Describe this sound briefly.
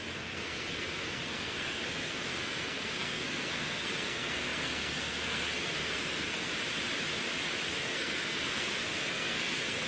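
Several pyrotechnic ground fountains spraying sparks at once: a steady hiss that grows slightly louder over the course of the burn.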